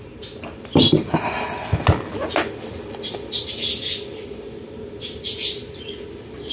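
A plastic water bottle being handled: a few sharp clicks and knocks about a second in as it is picked up and opened, then faint crackles of the plastic while drinking from it.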